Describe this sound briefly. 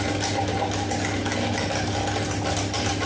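Wire whisk beating an egg, sugar and cornstarch mixture in a small stainless-steel saucepan.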